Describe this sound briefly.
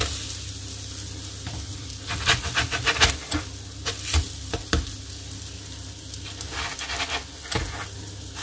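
Small pancakes sizzling gently in butter in a non-stick frying pan on a medium heat. Scattered taps and scrapes sound as a slotted spatula slides under them to turn them.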